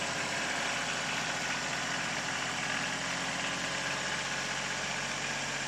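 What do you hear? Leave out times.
Compact tractor's diesel engine running steadily while the tractor drives slowly along.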